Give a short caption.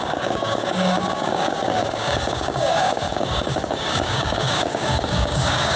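Aerial fireworks display: a dense, rapid barrage of bursting shells, many sharp pops in quick succession.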